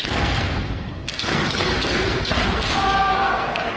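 A kendo exchange: the fighters' shouted kiai over a rapid run of knocks from stamping footwork on a wooden hall floor and bamboo shinai strikes. The sound comes in suddenly about a quarter-second in, dips briefly past the first second, then carries on.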